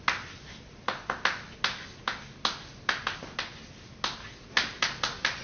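Chalk writing on a blackboard: an irregular string of sharp clicks and taps, a few each second, as each letter is struck out.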